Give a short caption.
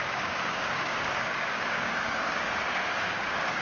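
Fountain jets splashing steadily into a stone basin: an even rush of falling water.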